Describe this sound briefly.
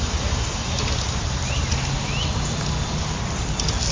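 Open wood fire crackling with scattered sharp pops over a steady low rumble.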